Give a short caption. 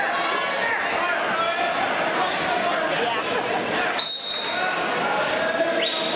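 Spectators' voices and chatter in a gymnasium, constant and echoing around a youth wrestling bout.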